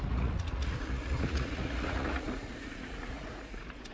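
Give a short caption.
Mountain bike ride on a dirt trail: wind on the microphone and tyres rolling over the ground, with frequent knocks and rattles from the bike.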